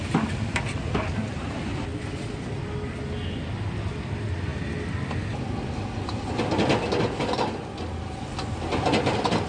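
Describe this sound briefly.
Roadside street ambience: steady traffic rumble from passing vehicles.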